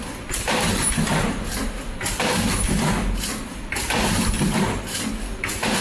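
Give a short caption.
Richpeace automatic surgical mask machine running: a fast run of mechanical clicks and clacks.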